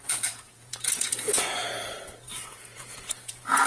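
Handling noise: a few sharp clicks and knocks with some rustling in between, over a low steady hum.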